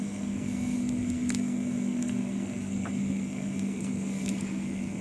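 Mack LR split rear-loader garbage truck's diesel engine running with a steady low hum made of two tones, one of which drops out about halfway through. A few faint clicks sound over it.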